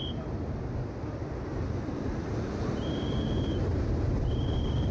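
Ocean surf breaking on a sandy beach: a steady rushing wash with a low rumble of wind on the microphone, growing louder near the end. Three short, steady high-pitched tones sound over it, one at the start and two near the end.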